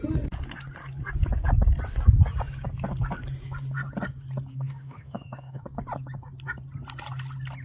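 Domestic ducks quacking, a run of short irregular calls, over a low steady hum.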